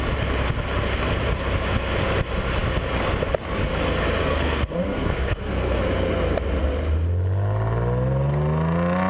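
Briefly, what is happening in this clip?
Exhaust of a B8.5 Audi S4's supercharged 3.0-litre V6 through an APR exhaust, heard at the tailpipe while driving.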